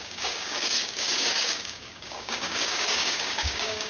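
Gift wrapping paper rustling and crinkling in uneven bursts as presents are unwrapped and handled, loudest about a second in, with a soft thump near the end.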